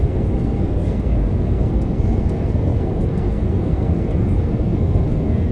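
Steady low drone of cabin noise inside an Airbus A320-232 on descent for landing, the IAE V2500 turbofan engines and the airflow over the fuselage heard at the window seat beside the engine.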